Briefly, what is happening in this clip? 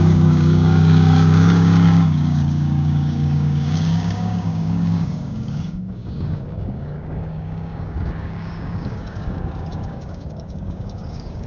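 Engines of Ultra 4 off-road race cars running as the cars drive past one after another, rising and falling in pitch as they rev up and ease off.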